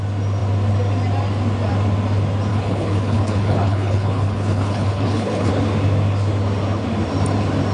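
A steady low hum under a constant rushing background noise, unchanging throughout.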